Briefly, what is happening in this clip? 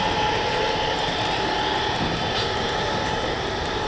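Model passenger train running on its layout track: a steady rumble and clatter of its wheels and motor.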